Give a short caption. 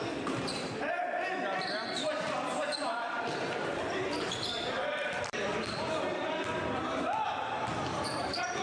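Live basketball game sound in a gymnasium: a basketball dribbled and bouncing on the court floor, with indistinct voices of players and spectators echoing around the hall.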